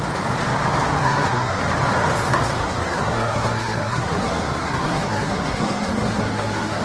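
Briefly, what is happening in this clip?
Light rain falling steadily as an even hiss, with a low steady hum underneath.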